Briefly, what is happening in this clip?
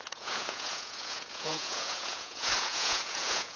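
Footsteps crunching and shuffling through dry fallen leaves, in several uneven bursts with a few sharp snaps.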